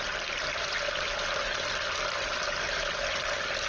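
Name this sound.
rain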